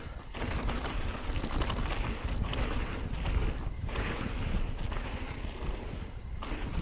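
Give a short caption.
Wind buffeting the microphone over the sound of mountain-bike tyres rolling on a rocky dirt singletrack, with the bike clattering and rattling over bumps.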